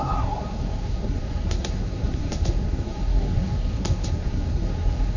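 A short two-tone Windows alert chime with a click at the start, then three pairs of sharp computer-mouse clicks spread over the next few seconds, over a steady low hum.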